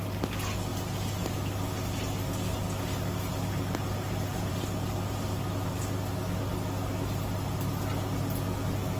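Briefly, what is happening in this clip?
Sambusa frying in a pan of hot oil, a steady sizzle with small crackles over a constant low electrical hum.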